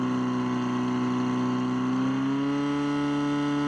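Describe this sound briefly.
Portable fire pump's engine running hard at high revs.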